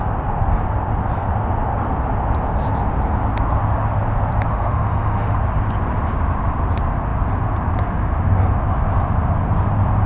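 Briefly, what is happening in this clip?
Steady rushing outdoor background noise, with scattered faint clicks and taps.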